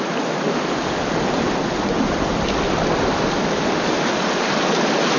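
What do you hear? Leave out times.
River rapids rushing and splashing around a whitewater kayak as it runs through.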